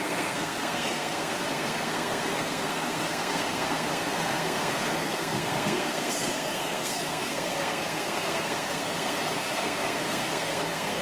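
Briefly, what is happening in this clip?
Steady, loud noisy din with faint voices in it and a few small clicks.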